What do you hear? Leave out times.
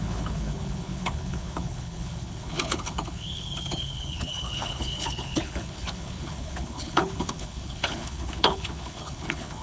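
Scattered clicks and light rattles of rubber vacuum lines being wiggled and pulled off a plastic Nissan evap charcoal canister by hand, over a low steady hum.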